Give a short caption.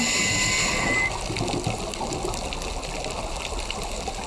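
A scuba diver breathing through a regulator underwater.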